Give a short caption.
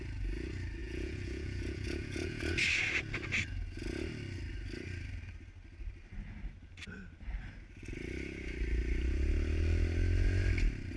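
Pit bike engine running as it rides over a gravel track.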